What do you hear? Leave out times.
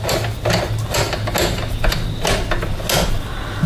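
Small metallic clicks and taps from the Honda CB125E's rear brake rod and its adjusting nut as they are fitted to the drum brake arm and the nut is turned onto the rod's thread by hand.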